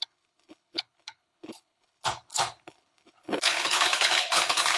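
Rapid typing on a TRS-80 Color Computer 2 keyboard, a dense clatter of keystrokes starting about two-thirds of the way in, to test whether the keys register. Before it come a few light clicks and two louder knocks.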